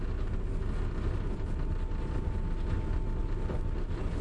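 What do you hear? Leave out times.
Tatra T4YU tram running along the line, heard from inside the car: a loud, steady, deep rumble from the running gear.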